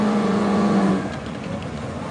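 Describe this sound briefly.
Vintage fire truck engine running hard at steady revs.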